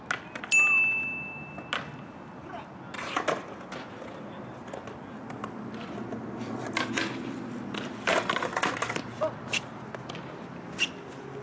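Skateboard wheels rolling on concrete and building up, then a cluster of clacks and a scrape as the board hits a steel handrail, leaving the board lying on the rail. Just under a second in there is a sharp knock with a high ringing tone that lasts about two seconds.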